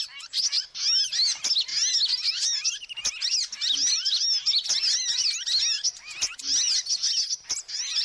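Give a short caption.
Dense, fast, high-pitched chirping and twittering of many small birds overlapping without a break: a bird-lure recording of sunbird calls.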